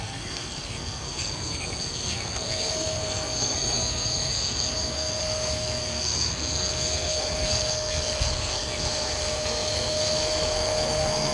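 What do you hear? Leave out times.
Electric motor and propeller of a Carl Goldberg Husky 400 radio-controlled park-flyer airplane droning in flight.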